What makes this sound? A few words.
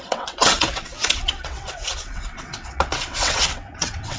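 plastic wrap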